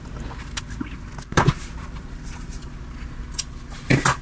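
Scissors snipping the ends of linen sewing thread: two sharp snips, about one and a half seconds in and about four seconds in, between quiet handling of the thread and paper.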